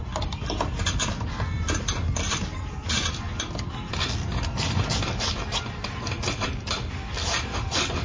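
Hand ratchet clicking and metal tools and bracket clinking as a bracket is fastened under the car beside the transmission oil pan: irregular short clicks and clinks.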